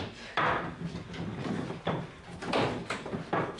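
A wooden door being opened, with several knocks and thuds; the loudest come about half a second in and again near three seconds in.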